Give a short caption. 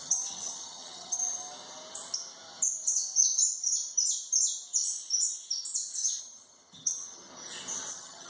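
Caged saffron finch (jilguero) singing.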